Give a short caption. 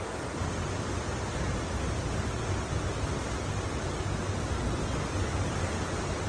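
Ocean surf: a continuous wash of breaking waves.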